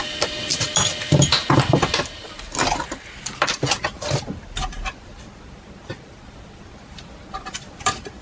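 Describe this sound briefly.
Scattered light clicks and taps of metal stock, a straightedge and a marking tool being handled and set down on a wooden workbench while marking out parts.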